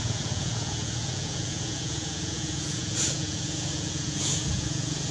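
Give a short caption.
A motor engine idling with a steady low hum.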